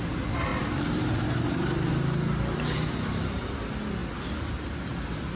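Background road traffic: a steady low rumble that swells for a couple of seconds near the middle.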